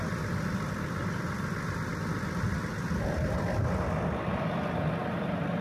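Vehicle engine idling steadily, a low continuous hum, with a brief knock about four seconds in.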